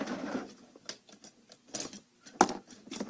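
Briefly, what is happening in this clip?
Lego plastic parts clicking, knocking and rattling as a stiff section of a built Lego model is worked loose and pulled off. The sharp clicks come irregularly throughout.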